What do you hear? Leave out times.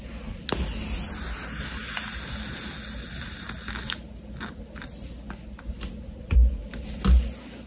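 Electric arc lighter lighting a candle in a glass jar: a few clicks.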